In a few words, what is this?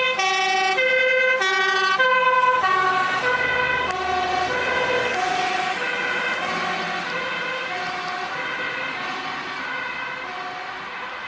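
siren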